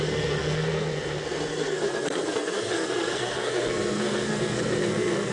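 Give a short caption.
Small personal bullet-style blender running at full power on a thick nut-butter chocolate spread.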